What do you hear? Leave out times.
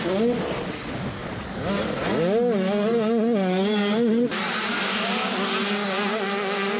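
Two-stroke 85cc motocross bike engines revving hard, pitch rising and falling with the throttle through the gears and corners.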